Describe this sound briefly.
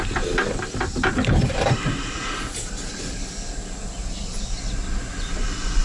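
Scattered clicks and knocks.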